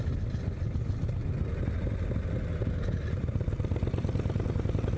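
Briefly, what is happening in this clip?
Harley-Davidson Shovelhead V-twin motorcycle engine running steadily while the bike is ridden at cruising speed, heard from the rider's seat.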